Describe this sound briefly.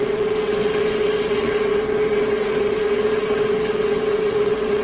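Spindle sander running with a steady, pure-toned hum as its sanding tube sands a notch into a plywood workpiece.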